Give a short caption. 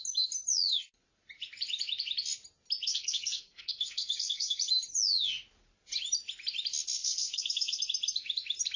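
European goldfinch singing.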